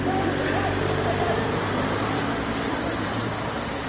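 A steady low engine hum with voices of a crowd over it, a few calls in the first second or so.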